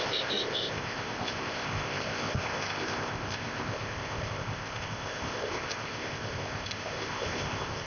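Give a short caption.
Small sea waves lapping and washing up on a flat sandy beach: a steady hiss of surf that swells and eases gently.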